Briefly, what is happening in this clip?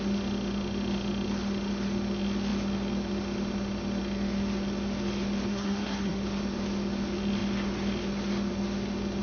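Steady electrical hum, with faint crinkling of a paper towel being peeled off a microwaved pancake-and-sausage stick.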